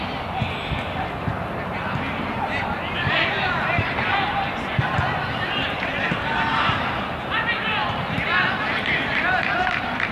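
Field sound of a soccer match: players' voices shouting and calling across the pitch, with one sharp thump about halfway through.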